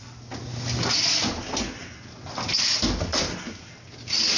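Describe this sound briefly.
A hand truck loaded with a washing machine worked step by step on wooden stairs.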